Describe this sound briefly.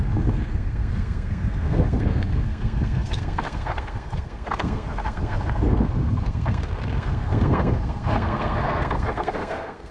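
Wind rumbling over the camera microphone as a 29+ hardtail mountain bike rolls down a dirt singletrack, with tyre noise and scattered rattles and knocks from the bike over bumps.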